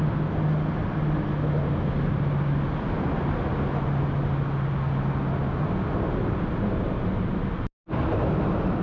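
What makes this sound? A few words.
road traffic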